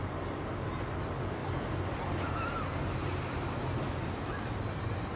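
Steady city street noise: a continuous wash of road traffic with a low hum underneath, and a few faint short chirps.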